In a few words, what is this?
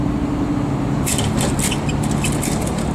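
crossing barrier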